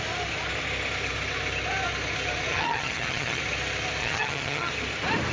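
Diesel engine of an Indo Power crane running steadily under load while it lifts an overturned coal tipper trailer back onto its wheels, with short calls from voices over it.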